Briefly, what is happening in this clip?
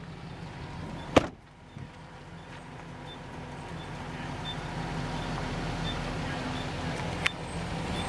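A 2012 GMC Sierra 1500 pickup idling with a steady low hum.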